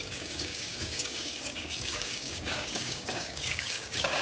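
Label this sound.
water tap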